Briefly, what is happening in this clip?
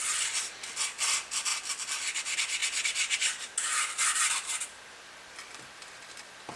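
Quick, hissy rubbing strokes on the stained wooden hull of a model ship as tung oil finish is worked into the wood.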